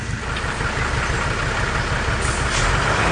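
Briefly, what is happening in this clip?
Heavy diesel engine of earthmoving machinery running under changing load.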